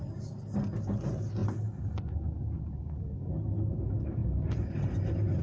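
Inside a 71-911 tram in motion: steady low rumble and hum of the running gear and drive, growing louder over the second half, with a few sharp clicks.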